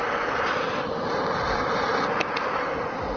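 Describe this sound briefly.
Two handheld gas blowtorches hissing steadily as their flames play on a steel padlock.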